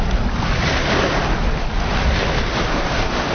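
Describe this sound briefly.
Ocean surf washing steadily onto a beach, with wind buffeting the microphone.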